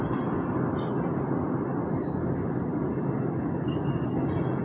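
Steady, low-pitched cabin noise of an airliner descending to land: the even rush of engines and airflow heard from inside the cabin.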